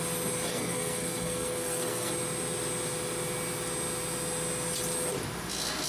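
Steady hum of a CO2 laser cutter and its cooling equipment running, with a steady tone that cuts off suddenly near the end.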